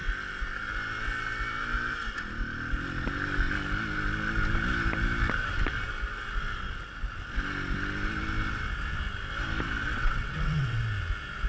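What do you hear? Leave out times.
Motorcycle engine heard from the rider's seat on a dirt track, the throttle opened and closed in repeated swells of rising and falling pitch.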